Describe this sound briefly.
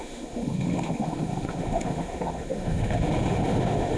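Scuba diver breathing through a regulator underwater, three breaths: each inhalation is a short hiss, and each exhalation a longer rumbling rush of exhaust bubbles.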